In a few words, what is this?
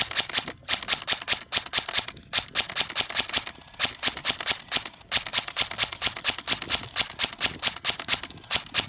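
airsoft rifle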